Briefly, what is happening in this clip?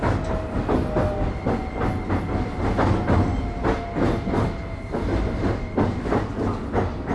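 Keikyu 1000 series (1890 subseries) electric train accelerating under power.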